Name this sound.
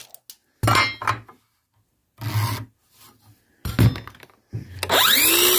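circular saw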